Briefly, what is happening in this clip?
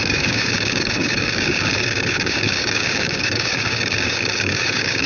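Steady rushing road and wind noise from a bicycle riding on a paved street, picked up by a camera mounted on the bike. It holds an even level throughout.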